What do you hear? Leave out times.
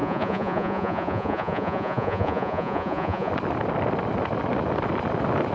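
Passenger train running at speed, heard from inside the carriage: a steady, loud noise of wheels on track that holds even throughout.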